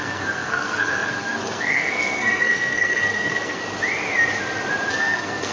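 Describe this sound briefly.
A person whistling a slow tune.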